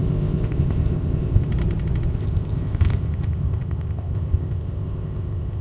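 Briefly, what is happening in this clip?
Running sound of a Mitsubishi Fuso Aero Star (KL-MP35JM) diesel city bus: a steady low engine and road rumble.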